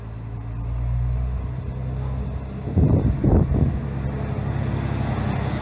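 Diesel railcar of the Mizushima Rinkai Railway's MRT300 series pulling slowly into the platform, its engine running with a steady low drone that grows a little louder. About two and a half seconds in, a brief loud buffeting as the front of the car passes close by.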